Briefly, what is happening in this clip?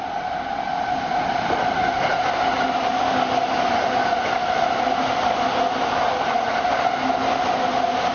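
E231-series electric commuter train pulling into the station.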